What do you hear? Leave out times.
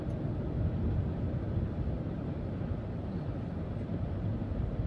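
Steady low rumble of tyre and road noise inside a moving vehicle.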